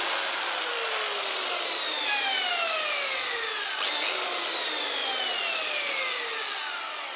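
Bosch PBS75AE belt sander running with a weird sound: a loud motor noise with whining tones that slide down in pitch, starting over about halfway through, before it fades out near the end. It points to a fault in the drive mechanism, where a bad drive belt was found.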